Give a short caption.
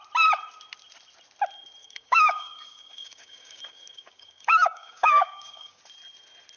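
Beagle hounds baying on a rabbit's trail: about twenty short, loud barks, many in quick runs.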